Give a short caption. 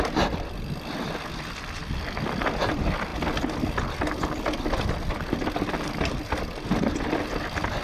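Enduro mountain bike ridden downhill over rough dirt and rock: tyres on loose ground with a constant rattle and many sharp knocks from the bike over bumps, and a low rumble on the microphone.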